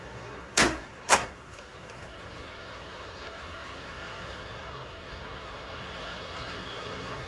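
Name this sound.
car door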